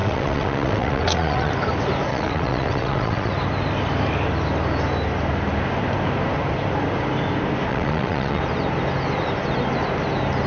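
Steady outdoor background: a constant low rumble and hiss, with faint, scattered high bird chirps.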